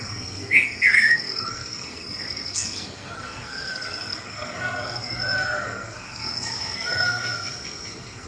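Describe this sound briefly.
Mixed background chorus of several birds calling over an insect's high, steady pulsing chirr.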